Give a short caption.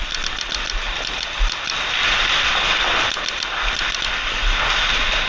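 Paintball markers firing rapid strings of shots, burst after burst, in a large indoor hall.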